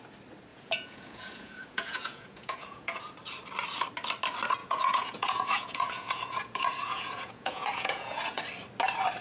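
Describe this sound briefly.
Canned coconut milk poured into a metal karahi.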